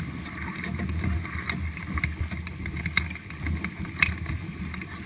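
Paddles of a four-person racing canoe stroking and splashing through the water, with wind on the microphone. Short ticks run through it, and one sharper knock comes about four seconds in.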